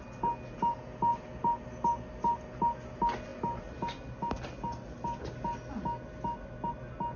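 Fetal heart monitor beeping in time with the baby's heartbeat, an even rhythm of about two and a half beats a second, around 150 a minute, the normal rate for an unborn baby. The beats are strongest in the middle stretch and soften toward the end.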